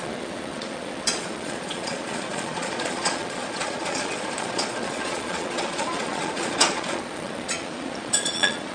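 Irregular metallic clinks and taps from a stainless-steel saucepan and kitchen utensils being handled on a gas stove, with a quick cluster of clicks near the end, over a steady hiss.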